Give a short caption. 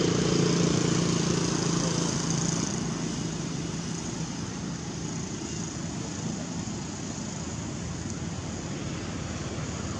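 Steady outdoor background noise resembling distant road traffic.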